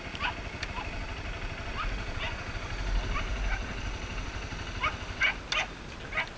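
Scattered short animal calls, some close together, over a steady low rumble.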